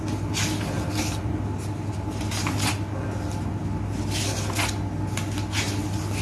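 Pages of a paperback question book being flipped by hand: a series of brief, irregular paper rustles, one per page turn, over a steady low hum.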